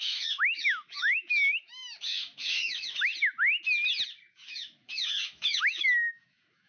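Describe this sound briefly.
Indian ringneck parakeets chattering and squawking, with sharp whistled notes that rise and fall, in bursts with short pauses.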